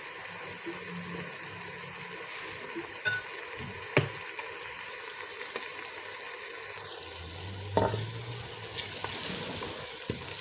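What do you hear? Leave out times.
Chopped onions sizzling as they fry in oil in a steel pot.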